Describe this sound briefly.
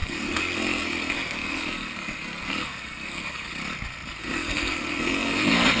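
Yamaha YZ250F four-stroke single-cylinder dirt bike engine running on and off the throttle, its pitch rising and falling as it revs up and drops back. Scattered knocks and rattles from the bike over rough ground.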